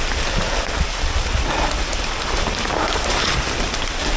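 Heavy rain falling steadily: a dense, even hiss with scattered sharp ticks of single drops.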